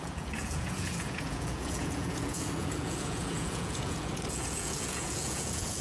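Steady low rumble and hiss of a vehicle on the move, with a short thump right at the start and the hiss growing a little brighter about four and a half seconds in.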